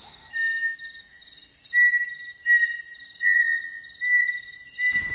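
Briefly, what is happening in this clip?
Outro sound bed: a steady high insect drone with about six whistled, bird-like notes at one pitch.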